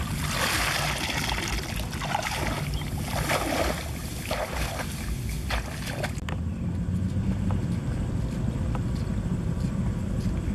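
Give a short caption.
Hands splashing and sloshing in shallow water and rustling through wet grass and weeds while picking snails.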